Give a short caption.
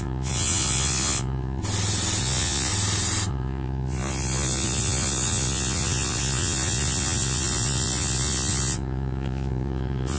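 Harder & Steenbeck Evolution airbrush spraying satin varnish in long hissing bursts.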